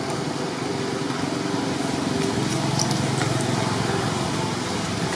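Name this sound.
vehicle engine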